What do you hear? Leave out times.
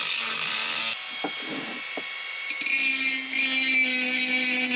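A drill-driven wire brush scouring paint off the metal base plate of a vintage drill press, a steady hiss.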